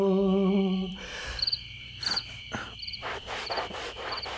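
A man's held sung note fades out about a second in, leaving crickets chirping quietly: a short chirp about every half second.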